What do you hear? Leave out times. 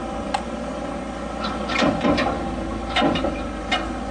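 A Land Rover Defender towing an unbraked water bowser down a rough dirt track.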